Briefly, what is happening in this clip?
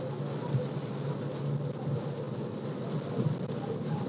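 Heavy rain beating on a car's roof and windshield, heard from inside the cabin: a loud, dense, steady patter.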